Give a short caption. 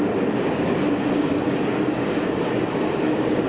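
Special passenger train of MÁV Bhv coaches rolling past at departure, wheels running steadily over the rails.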